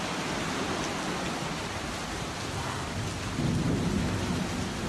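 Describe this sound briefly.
Small sea waves washing in over sand and shingle under a pier.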